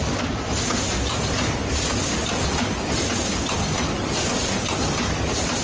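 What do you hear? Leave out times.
Cornetto cone filling machine running: a steady mechanical clatter.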